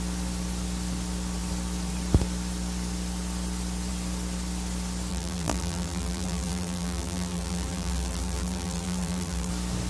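Steady hiss and electrical mains hum from a live church sound system with nobody at the microphones, broken by two short sharp clicks, about two and a half and five and a half seconds in.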